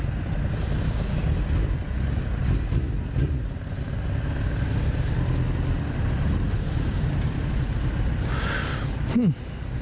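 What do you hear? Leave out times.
Suzuki GSX-R 1000 K3 inline-four engine running steadily at low revs while creeping through stopped traffic. The engine is running hot, its gauge reading 86 degrees.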